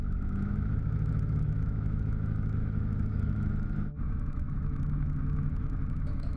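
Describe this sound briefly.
Piper PA-20 Pacer's four-cylinder Lycoming piston engine and propeller running steadily, heard from inside the cabin, with two brief dropouts where the sound cuts.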